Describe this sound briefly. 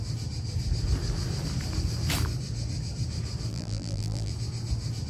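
Steady high-pitched chirring of insects in the overgrown vegetation, over a low rumble.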